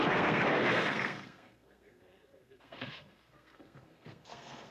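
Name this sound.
gunfire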